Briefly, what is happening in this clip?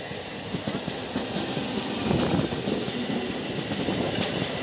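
ICF Medha three-phase electric multiple unit local train approaching and passing close by at speed: wheels clattering over the rail joints.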